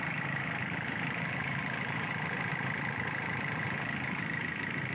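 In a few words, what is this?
car engine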